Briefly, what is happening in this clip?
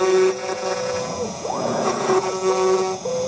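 DIY CNC router running a cut in pine with a 4 mm end mill: a steady machine whine over cutting noise.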